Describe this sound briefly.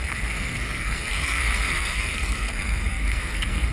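Wind noise on the microphone in strong wind, over the steady rush and splash of choppy water along an Eddyline Raven sea kayak's hull.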